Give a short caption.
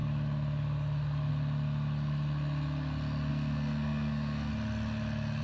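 Antique farm tractor engine running steadily under load while pulling a weight-transfer sled slowly down the track.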